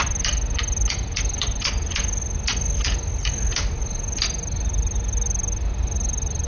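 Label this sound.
abacus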